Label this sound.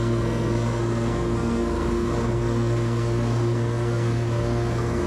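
lawn mower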